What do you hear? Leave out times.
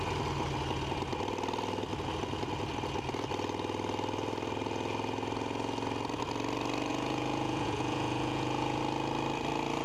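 Harley-Davidson Iron 883 Sportster's air-cooled 883 cc V-twin, fitted with an aftermarket Guerrilla exhaust, running under way.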